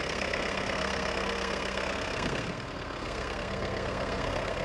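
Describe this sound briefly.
Perkins four-cylinder diesel engine of a 2004 Mustang 2109 skid steer running steadily as the machine drives and raises its bucket.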